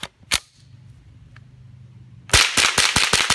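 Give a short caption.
Semi-automatic .22 rimfire gunfire with a short echoing tail after each shot. First comes a string of about ten shots from a Chiappa Citadel 1911-22 pistol, speeding up after the first two. After a pause there are a couple of single shots.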